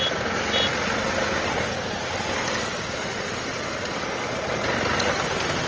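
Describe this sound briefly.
BMW F 800 GS parallel-twin engine running steadily at low speed off-road, with wind and tyre noise.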